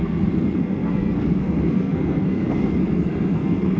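Steady low cabin rumble of a Boeing 737-800 taxiing after landing, heard from inside the cabin: its CFM56-7B engines at low taxi thrust and the wheels rolling on the taxiway.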